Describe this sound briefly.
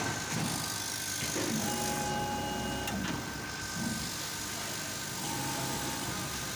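CO2 laser cutter running, with a steady hum and a constant high tone.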